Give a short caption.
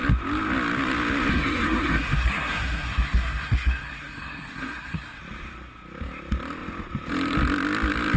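Suzuki RM-Z450's single-cylinder four-stroke engine under way, revving up and dropping back again and again as the throttle opens and closes while riding motocross. Wind buffets the helmet-mounted microphone, and short knocks come from the bike hitting the rough ground.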